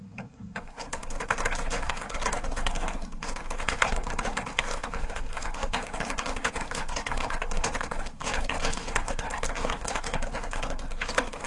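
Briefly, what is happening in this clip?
Continuous typing on a JUKI Celavi keyboard with Topre Hipro switches and 25 g domes, its feet extended: a dense stream of keystrokes.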